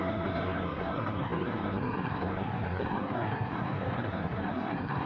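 Steady rush of wind and road noise while riding a motorcycle at speed, with the bike's engine running under it.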